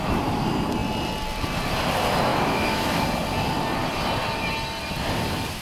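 A PulseFire flamethrower mounted under a rifle shoots a continuous jet of flame into a dry sagebrush bush, which catches and burns. The result is a steady rushing noise with a faint whine, easing off near the end.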